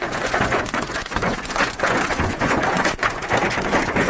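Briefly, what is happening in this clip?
Heavy hail pelting the roof and shattered windshield of a Fiat van, heard from inside the cabin as a dense, unbroken clatter of countless small strikes.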